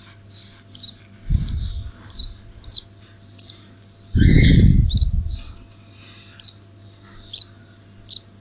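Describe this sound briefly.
Cockatiel chick giving short, high chirping calls again and again while being handled for hand-feeding. A few low thumps from handling come in between.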